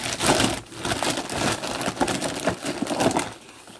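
Clear plastic zip-lock bag crinkling and rustling as it is pulled open and handled, in irregular crackles that die down near the end.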